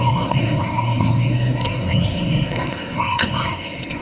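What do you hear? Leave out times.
Birds calling repeatedly in short warbling phrases, with a low steady hum underneath. Several sharp metal clinks from the cooking pot and its lid come through.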